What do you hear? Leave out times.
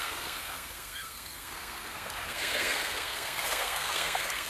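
Sea surf washing up a beach.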